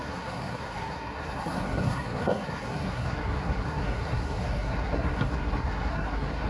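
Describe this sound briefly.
2014 John Deere 310K EP backhoe loader's four-cylinder diesel engine running steadily while the backhoe boom and bucket are worked. A steady high whine is heard, along with a few light knocks.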